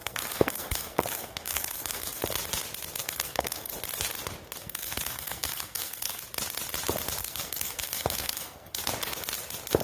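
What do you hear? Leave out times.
Firework fountain spraying sparks, with a steady hiss and dense, continuous crackling.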